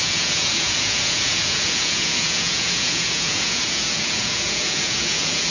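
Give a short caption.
Maize flour milling machines running steadily, making a loud, even rushing noise with a faint steady whine in it.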